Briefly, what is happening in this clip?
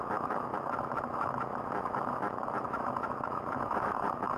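Handbike in motion, heard through its own mounted camera: a steady muffled rush of riding noise with frequent small clicks and rattles.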